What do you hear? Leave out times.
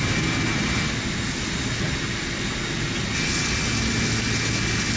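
WFL Millturn CNC machine running as it machines a steel crankshaft.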